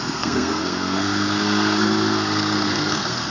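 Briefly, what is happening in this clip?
Polaris Sportsman ATV engine revving hard and unevenly while the quad is stuck deep in mud, the revs rising and falling over and over as the rider tries to drive it out.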